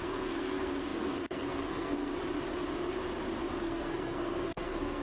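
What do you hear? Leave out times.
Train heard from inside the carriage as it comes into a station and stands: a steady low running hum.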